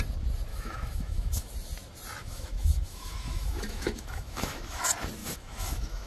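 Concrete blocks being laid by hand on top of a block wall: gritty scraping and rubbing of block and mortar, with sharp knocks now and then and a cluster of them near the end.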